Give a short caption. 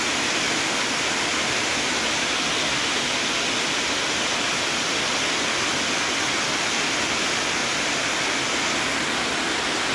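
Hailstorm: hail and heavy rain pelting down, a dense, steady hiss that keeps up without a break.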